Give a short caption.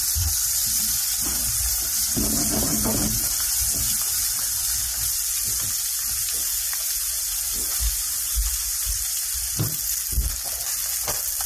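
Swai fish fillets frying in olive oil and butter in a skillet.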